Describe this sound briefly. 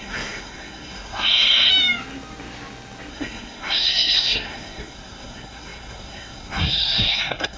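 Recorded cat meows played through a smartphone speaker.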